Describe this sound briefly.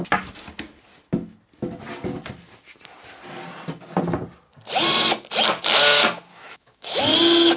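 Cordless drill driving screws into OSB panels in short bursts, its motor speed rising and falling within each run.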